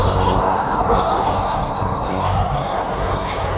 Completely surrounded by trees and bushes, away from the river path, early on a Sunday morning.
Dorchester, UK, June 2017